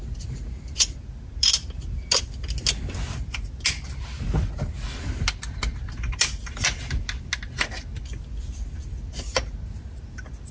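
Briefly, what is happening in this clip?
Irregular sharp clicks and taps of a screwdriver working at the screws of a car's plastic dashboard trim.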